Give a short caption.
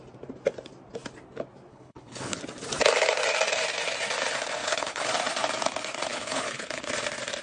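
Snack-restocking handling sounds.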